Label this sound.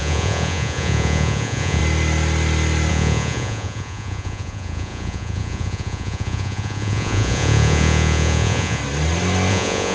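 motorcycle engine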